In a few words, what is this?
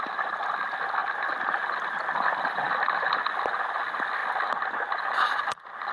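running water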